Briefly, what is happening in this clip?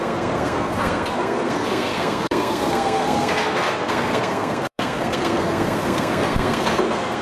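Steady machinery din of a car assembly plant floor, with a faint whine that wavers up and down in pitch and a few light knocks.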